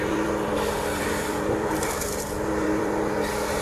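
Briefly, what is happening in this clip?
Ponsse Ergo forest harvester running at work.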